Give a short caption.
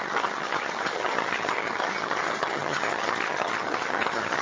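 Audience applauding steadily.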